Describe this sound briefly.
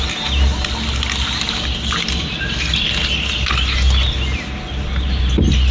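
Outdoor ambience with birds chirping faintly over a steady low rumble.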